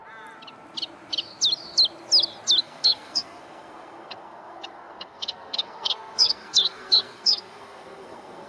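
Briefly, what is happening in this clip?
Wild birds singing and calling.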